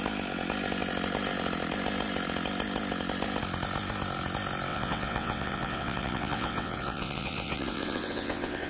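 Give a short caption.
Stihl MS880 two-stroke chainsaw at work in timber.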